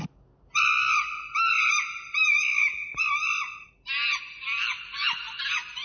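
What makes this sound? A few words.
animal calls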